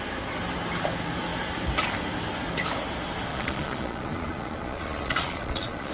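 Green curry being stirred in a pot on the fire: a steady bubbling hiss with a few sharp clinks of the utensil against the pot.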